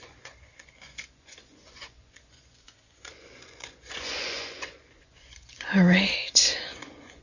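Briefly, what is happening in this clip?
Small scissors making faint, irregular snips through white cardstock, cutting closely around a stamped flower outline, with light paper handling between cuts.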